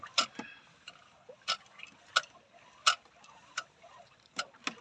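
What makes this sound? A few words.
fishing reel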